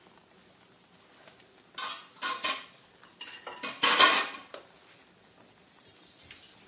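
A large metal stockpot of boiling chicken broth being handled: a few short clanks and scrapes of metal on metal about two seconds in, then a longer, louder burst of clatter a little past the middle.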